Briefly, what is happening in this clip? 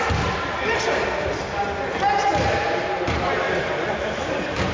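Basketball being dribbled on a wooden indoor court, a run of repeated thuds, with voices carrying through a large, echoing hall.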